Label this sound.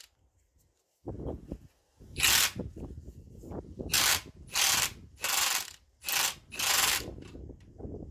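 impact wrench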